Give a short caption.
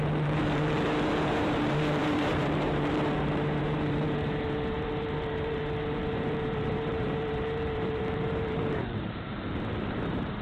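Large RC airplane's engine and propeller running in flight, heard from a camera on the wing, with a steady rush of wind noise.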